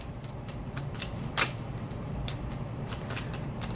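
A deck of Lenormand cards being shuffled by hand: a run of light card flicks and clicks, with one sharper snap about one and a half seconds in.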